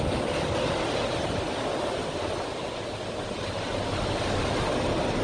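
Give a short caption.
Surf washing onto the shore in slow swells.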